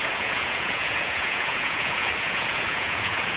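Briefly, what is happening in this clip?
Torrential rain pouring down in a steady, dense hiss during a severe summer storm.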